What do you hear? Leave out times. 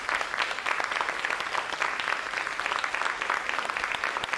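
Audience applauding.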